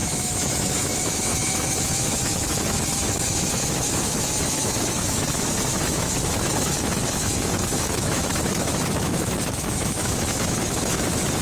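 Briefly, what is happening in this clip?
Rover Jet 1 recreation's gas turbine engine running while the car laps, heard from the open cockpit: a steady high whine over loud rushing noise, with a fainter tone that slowly rises and falls as the driver works the throttle.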